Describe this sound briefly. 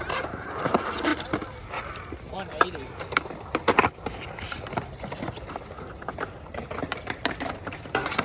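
Skateboards rolling on concrete, with many sharp clacks and slaps of boards hitting the ground scattered throughout.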